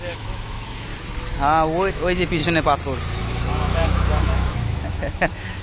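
A man's voice briefly, then a low rumble that swells, is loudest three and a half to four and a half seconds in, and fades, with a sharp click just after.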